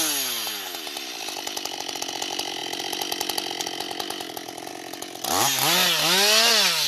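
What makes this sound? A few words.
chainsaw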